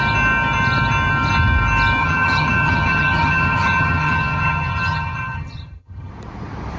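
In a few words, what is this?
crossing bell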